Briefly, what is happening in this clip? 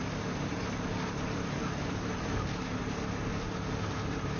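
Engine of a moving road vehicle running steadily: a constant low drone with road noise over it.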